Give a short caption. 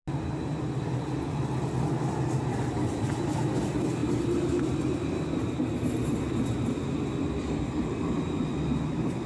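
Electric trams running along street track: a steady rumble of steel wheels on rails with a faint high whine.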